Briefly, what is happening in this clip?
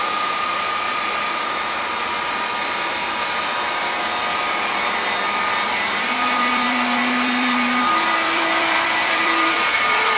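Korail 8200-series electric locomotive 8207 standing with its equipment running: a steady whir with several high whining tones.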